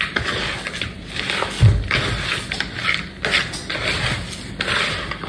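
Hands squeezing and kneading ground meat, eggs and crushed saltine crackers in a plastic mixing bowl, in strokes about twice a second, with a dull bump about one and a half seconds in.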